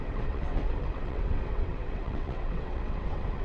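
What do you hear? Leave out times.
Diesel-electric multiple unit (DEMU) train in motion, heard from on board: a steady, loud rumble of wheels running on the rails.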